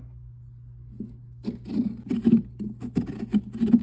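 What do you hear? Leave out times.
Metal spoon scraping the stringy inner flesh from the wall of a hollowed pumpkin.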